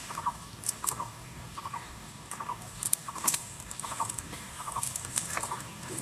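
An animal calling: short groups of three or four quick notes, repeated about every three-quarters of a second, with scattered sharp clicks.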